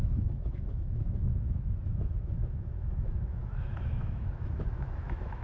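A motor scooter riding over cracked, jointed concrete pavement: steady low rumble from wind and road noise, with a few brief knocks as the wheels cross cracks and seams.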